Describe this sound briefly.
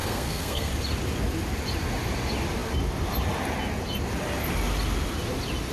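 Wind rumbling over the microphone of a moving electric motorcycle, with road and city traffic noise around it.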